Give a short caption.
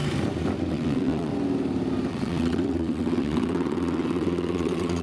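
Several vintage motorcycle engines running at low speed as the bikes ride past one after another, their overlapping engine notes wavering up and down.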